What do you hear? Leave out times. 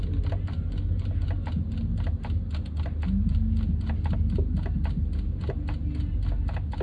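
Small 12 V diaphragm water pump, the new SHURflo replacement, running steadily with a low hum and rapid chatter as it pumps water through a test hose rig and builds pressure. A few sharp knocks come from the fittings being handled.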